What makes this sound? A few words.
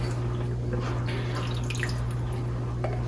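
liquid pouring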